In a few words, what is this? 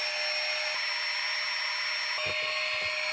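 electric motor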